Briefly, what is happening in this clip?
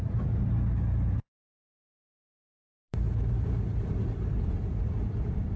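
Steady low drone of a semi truck's engine and road noise heard inside the cab while driving on the highway.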